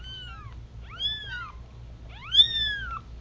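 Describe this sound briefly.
Very young American Bobtail kitten, eyes just opening, mewing after being startled awake. There are eight short, high-pitched mews.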